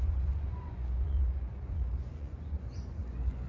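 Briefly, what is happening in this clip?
Low, uneven outdoor rumble with nothing else clearly standing out.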